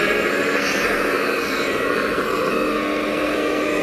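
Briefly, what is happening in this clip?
Simulated diesel engine sound from a 1/14 scale RC wheel loader's sound unit.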